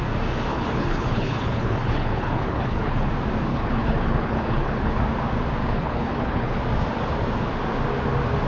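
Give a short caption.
Street traffic.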